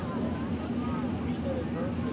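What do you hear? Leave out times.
Dirt-track hobby stock race car engines running at low speed, a steady low drone with no revving, with faint voices of nearby spectators over it.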